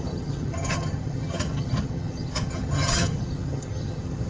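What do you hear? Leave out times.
Forge blower running with a steady low hum while ash and clinkers are scraped out of the forge's fire pot, giving scattered scrapes and metallic clinks.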